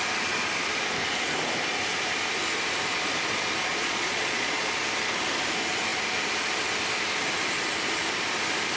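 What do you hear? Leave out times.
Cabin noise of a Tecnam P92 Eaglet light aircraft in cruise: a steady engine and propeller drone mixed with rushing air, unchanging in pitch and level.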